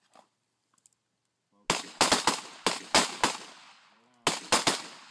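Handguns fired at a firing line by several shooters at once: rapid, overlapping shots in two strings, the first starting about one and a half seconds in and the second after a brief pause, each shot ringing out afterwards.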